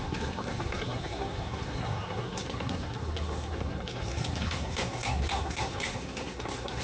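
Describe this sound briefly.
Thick chicken-and-potato stew sauce simmering in a wok.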